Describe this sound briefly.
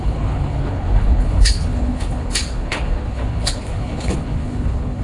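Florist's scissors snipping.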